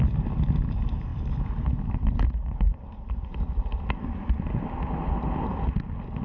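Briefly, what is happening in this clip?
Miniature steam railway train running along its track: a steady rumble and clatter of wheels on rails, with wind buffeting the microphone.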